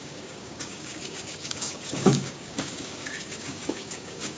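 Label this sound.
rustling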